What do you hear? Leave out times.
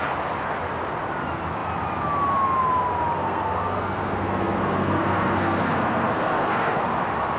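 Steam locomotive 71000 Duke of Gloucester, a three-cylinder Pacific, working hard at speed as it approaches, heard as a steady rushing exhaust that grows louder in swells.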